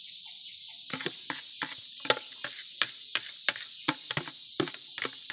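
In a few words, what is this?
ladle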